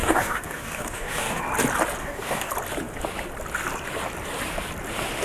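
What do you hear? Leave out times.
Wind buffeting the microphone at sea, with scattered light clicks and rustles from hands working a woven bamboo fish trap.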